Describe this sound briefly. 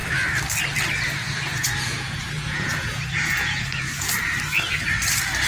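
Crows cawing on and off, with a few sharp clicks.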